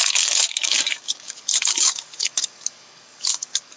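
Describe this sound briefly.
Foil wrapper of an Upper Deck Masterpieces hockey card pack crinkling and tearing as the pack is opened by hand.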